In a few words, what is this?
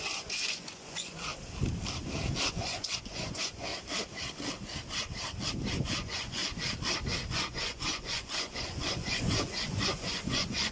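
hand saw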